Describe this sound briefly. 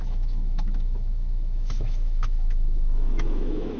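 Honda Accord on a snow-covered road: first a steady low road rumble inside the cabin with a few faint clicks.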